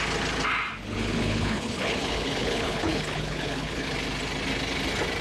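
Engine of a Manitou telehandler running steadily as it drives with a crate on its forks.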